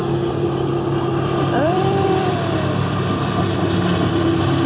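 Motorboat engine running at speed: a steady drone over the hiss of water that slowly grows louder.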